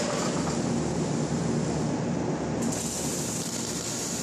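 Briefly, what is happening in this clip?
Arc welding on a steel frame.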